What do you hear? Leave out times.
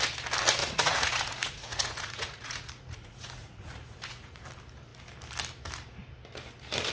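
Sheets of butcher paper crinkling and rustling in irregular bursts as they are laid over iron-on vinyl and smoothed flat by hand before heat pressing.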